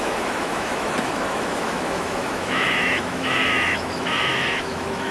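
A bird calling harshly: three loud, rasping calls of about half a second each, starting about halfway through, then a few shorter, fainter ones, over a steady background hiss.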